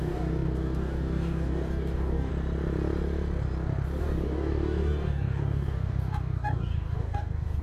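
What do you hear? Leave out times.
Motorcycle engine running as the bike rides along, its note holding fairly even.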